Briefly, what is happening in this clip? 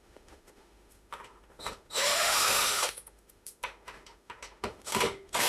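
DeWalt cordless impact driver running in short bursts to back out factory-tightened bolts on the chair's frame.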